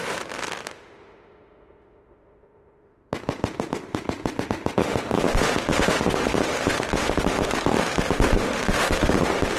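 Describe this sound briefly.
Zena Snapte 144-shot firework cake firing its shots in very rapid succession: a dense, unbroken stream of launches and crackling bursts.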